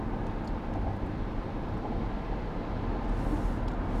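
Car cruising at highway speed, heard from inside the cabin: a steady rumble of road noise.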